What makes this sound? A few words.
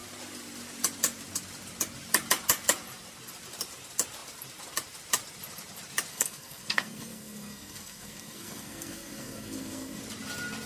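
metal fittings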